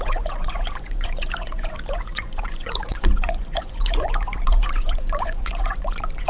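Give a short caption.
Running water trickling and gurgling steadily as a dense, irregular patter of small bubbling splashes over a low rumble.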